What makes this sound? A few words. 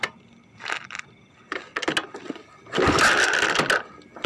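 motorcycle engine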